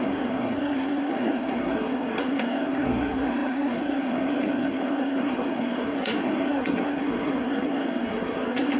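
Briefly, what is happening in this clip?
Steady hum of the cooling fans in a stack of HP microwave test instruments running, with a few sharp clicks as front-panel keys are pressed.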